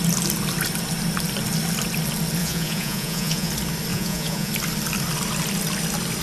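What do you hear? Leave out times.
Bathroom sink faucet running a thin, steady stream into the basin, with scattered small splashes and drips as a cat paws at the stream and drinks from it.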